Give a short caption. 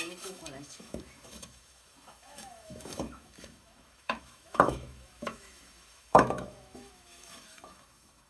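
Wooden spoon stirring pumpkin leaves in an aluminium cooking pot, with several sharp knocks of the spoon against the pot and a faint sizzle of the leaves cooking.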